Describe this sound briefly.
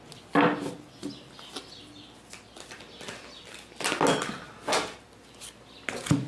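A deck of tarot cards being shuffled by hand: scattered soft card clicks and slaps.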